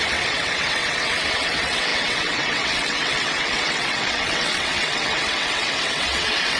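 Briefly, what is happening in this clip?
Band sawmill running, its blade cutting lengthwise through a waru gombong log: a steady, even rushing hiss.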